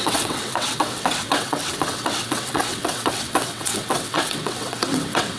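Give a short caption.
Hand screwdriver driving M3 wood screws into a 3D-printed plastic lid.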